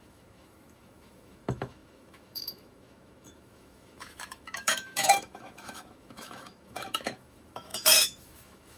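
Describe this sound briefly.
Small metal parts of a baitcasting reel clinking and clicking as they are handled, in irregular taps.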